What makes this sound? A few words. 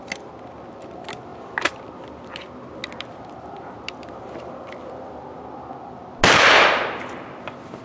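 shotgun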